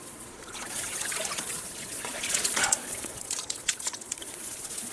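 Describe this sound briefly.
Water trickling and sloshing.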